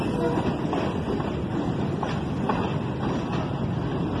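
Freight train's boxcars and container flatcars rolling past close by: a steady rumble of steel wheels on rail with a few faint clacks.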